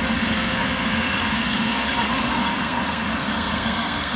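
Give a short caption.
Dassault Falcon 900EX business jet taxiing, its three Honeywell TFE731 turbofans whining at taxi power.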